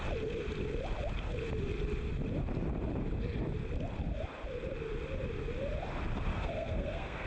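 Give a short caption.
River white water rushing and splashing, heard through a waterproof camera housing, with wind buffeting the microphone.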